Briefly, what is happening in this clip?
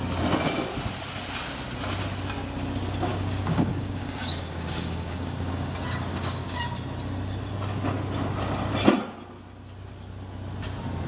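Caterpillar 330D hydraulic excavator working a demolition job: its Cat C9 diesel engine running steadily under load while the grab tears into the house, with debris clattering and clinking in bursts.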